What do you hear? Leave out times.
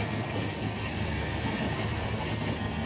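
Passenger coaches of an express train passing close at speed, a steady loud rumble with the wheels clattering rhythmically over the rails.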